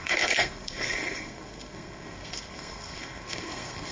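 A brief rustle and scrape of paper or card being handled, about a third of a second in, then a quiet room with a few faint handling sounds.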